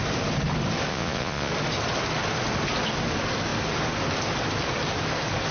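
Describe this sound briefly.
Hailstorm with heavy rain.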